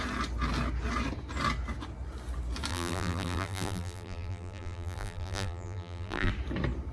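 A spirit level scraping and rubbing against a stucco wall in short strokes as it is set and shifted, with one sharp knock about six seconds in.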